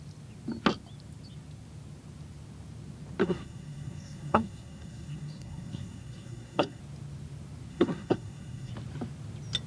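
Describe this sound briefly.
Light, separate knocks and clinks, about eight spread out over the stretch, as bowls and dishes are set down on a table, over a low steady hum.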